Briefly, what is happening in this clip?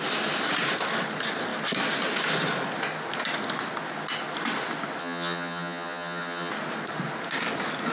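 Thin vacuum-formed plastic being cut with a utility knife and flexed on its mould, giving irregular clicks, snaps and short scrapes.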